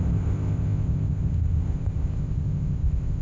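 Car engine and road noise heard from inside the cabin while driving: a steady low drone.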